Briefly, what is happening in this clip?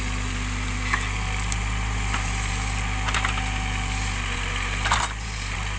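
Backhoe loader's diesel engine running steadily under digging load as the rear bucket excavates soil around concrete piles.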